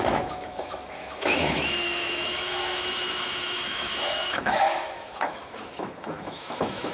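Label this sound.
power drill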